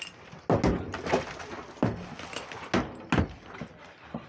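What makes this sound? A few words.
sledgehammer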